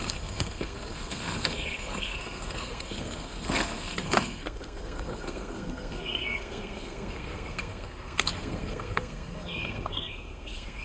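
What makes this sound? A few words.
birds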